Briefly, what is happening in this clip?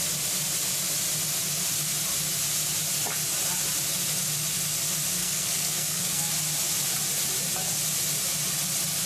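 Ramen and rice cakes in spicy red sauce boiling hard in a frying pan over a gas burner: a steady bubbling sizzle and hiss over a constant low hum.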